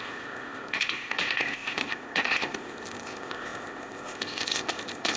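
Irregular sharp clicks and rattles as a cordless drill-driver with a hex bit works the sling-swivel stud nut loose in a polymer rifle stock's forend. There is a burst of clicking about a second in, a lull, then more clicking near the end.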